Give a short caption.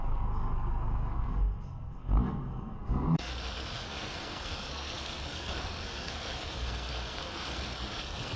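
Low rumble of a truck's engine and road noise heard from the cab.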